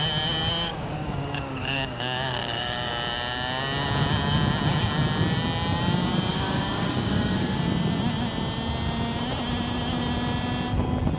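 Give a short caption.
A vehicle engine running, its pitch rising and falling several times as it speeds up and slows down, with a noisy rush underneath.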